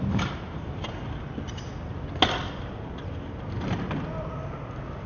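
Sharp knocks over steady background noise: one loud clack about two seconds in, with duller thumps near the start and about three and a half seconds in.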